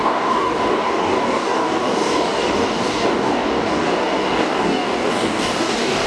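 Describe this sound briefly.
New York City subway train of R68A cars running into a station and slowing to a stop, with a loud, steady rumble of wheels on rail.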